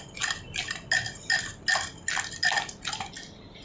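Wire whisk beating thick batter in a glass bowl, its wires clicking against the glass in an even rhythm of about two to three strokes a second; the whisking stops a little past three seconds in.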